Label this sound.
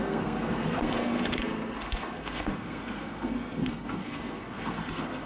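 crying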